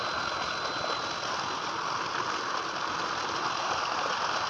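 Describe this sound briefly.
Tubewell water gushing steadily from the outlet pipe and splashing into a concrete tank, with a thin, steady high whine over it.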